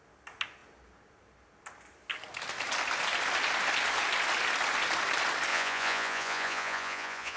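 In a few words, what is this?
applause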